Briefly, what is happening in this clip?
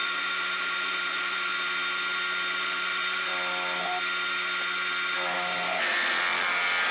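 Multifunction woodworking machine (circular saw with a jointer-planer) running with a steady motor hum.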